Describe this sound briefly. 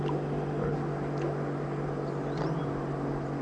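A small fishing boat's motor running steadily with a low, even hum.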